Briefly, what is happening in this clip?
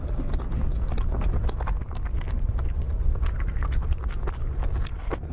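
Close-miked eating: biting and chewing sauce-glazed skewered meat, with many sharp clicks and crackles through the chewing over a steady low rumble.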